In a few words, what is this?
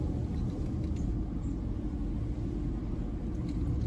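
car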